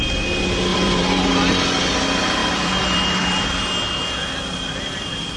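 A road vehicle running: a steady, loud noise with a low hum and a steady high whine that stops shortly before the end, with indistinct voices under it.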